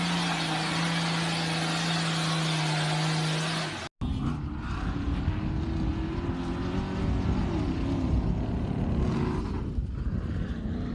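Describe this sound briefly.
Toyota Land Cruiser engine running steadily under load as the SUV drives through mud, over a strong steady hiss.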